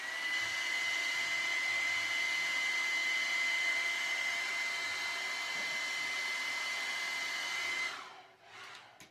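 Handheld blow dryer running, a steady rush of air with a high whine, blowing hot air onto the end of a PVC pipe to soften the plastic. It switches on at the start and shuts off about seven and a half seconds in, winding down.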